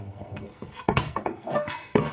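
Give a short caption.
Slotted metal spatula clinking and scraping on a nonstick frying pan.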